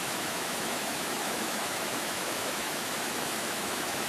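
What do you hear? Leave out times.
Waterfall of about 25 metres crashing down a rock face into a pool: a steady, dense rush of falling water.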